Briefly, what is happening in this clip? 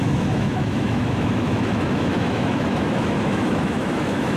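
Norfolk Southern freight train passing close by.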